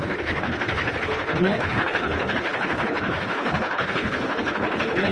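A 60 cm dual-head DTF printer and its powder shaker running: a steady mechanical clatter and whir, with a faint pulse about once a second as the printhead carriage sweeps back and forth across the film.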